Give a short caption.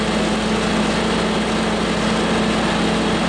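Craftsman 5/22 snowblower engine cold-started on its freshly cleaned and rebuilt carburetor.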